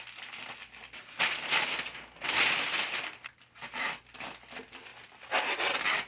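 Newspaper being scrunched into a ball and masking tape pulled off its roll and wrapped around it: several loud crackling bursts of paper and tape.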